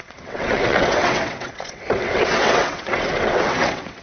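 Homemade wooden substrate bagger being worked by its dispensing arm, dry wood and soy substrate rushing out into a plastic grow bag in three pours of about a second each.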